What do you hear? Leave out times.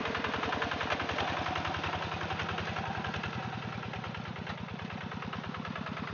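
Kubota RD85 single-cylinder diesel engine on a Yanmar hand tractor running steadily under load while its cage wheels work through paddy mud, with a rapid, even firing knock.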